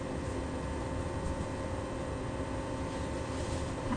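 Steady room noise: an even hiss with a faint constant hum, with no distinct sound event.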